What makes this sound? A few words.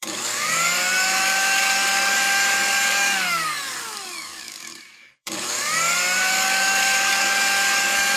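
blender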